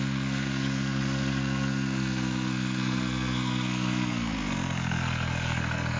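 The engine of a 7.5-inch gauge orange switcher locomotive running steadily as it hauls a passenger train past, its pitch dropping sharply about four and a half seconds in and then holding lower.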